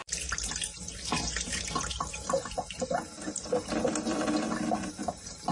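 Kitchen tap running a thin stream of water into a sink, with irregular splashing as a cat licks and drinks from the stream.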